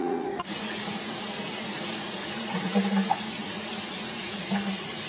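Tap water running steadily into a sink, starting abruptly under half a second in.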